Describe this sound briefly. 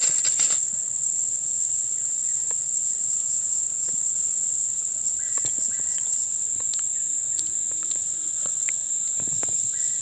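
Insects trilling steadily at one high pitch, with a few brief rustles and knocks scattered through.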